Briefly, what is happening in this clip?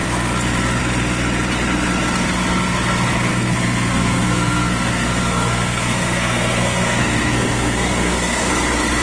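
Kubota B2400 compact tractor's three-cylinder diesel engine running steadily while the tractor is driven, its pitch shifting a few times as the engine speed changes.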